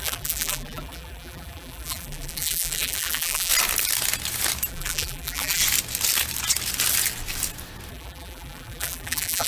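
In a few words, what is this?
card pack wrapper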